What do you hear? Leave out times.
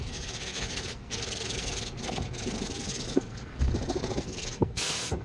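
Hand sanding of hardened body filler on a van roof with sandpaper: repeated scratchy back-and-forth strokes, broken by short pauses, smoothing down the filler.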